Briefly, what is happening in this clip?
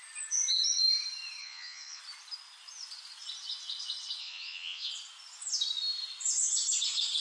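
Birds singing outdoors in bouts of rapid, high chirps and trills, with quieter pauses between.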